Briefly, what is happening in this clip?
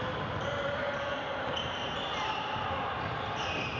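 Live basketball scrimmage sound: a ball bouncing on a hardwood gym floor with repeated sharp thuds, under continuous overlapping voices of players and onlookers calling out in a large gym.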